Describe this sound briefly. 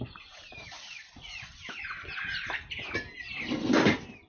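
Chickens clucking and chirping, many short falling calls throughout. Several bursts of harsh rustling noise break in.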